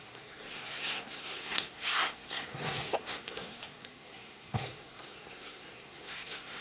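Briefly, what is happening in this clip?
Shop rag rubbing over a new brake rotor in repeated wiping strokes, cleaning off the rotor's greasy factory film.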